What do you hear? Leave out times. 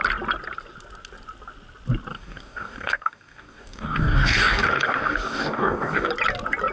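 Scuba diver breathing through a regulator underwater.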